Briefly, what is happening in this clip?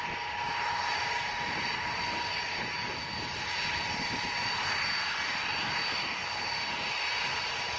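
Ilyushin Il-76's four turbofan engines running at taxi power as the jet taxis toward the listener: a steady rushing jet noise with a high whine on top.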